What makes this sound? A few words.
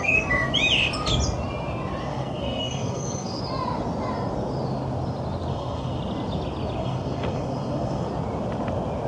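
bird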